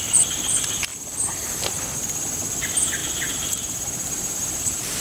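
Pond-side ambience with a steady high-pitched insect drone, a few short high chirps and a couple of faint ticks.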